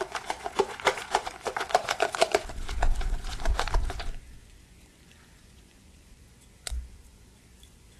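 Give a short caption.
Whisk beating egg yolks and sugar in a glass bowl in rapid scraping strokes, whisking them pale.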